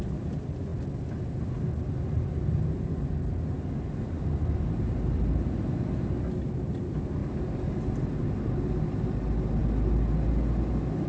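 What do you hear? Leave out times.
Steady low rumble of road traffic.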